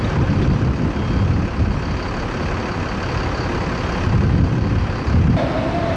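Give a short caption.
Fire engines running with a steady engine noise, changing abruptly several times, with short bits of distant voices.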